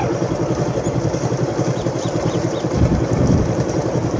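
Motorcycle engine running steadily at road speed, its rapid even firing pulses carrying through. A brief low buffet comes about three seconds in, and a few faint high chirps sound just before it.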